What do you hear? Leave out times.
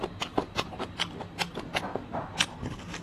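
Close-up eating sounds: rapid wet mouth clicks and lip smacks from chewing, with noisy slurps of marrow being sucked from braised bone pieces.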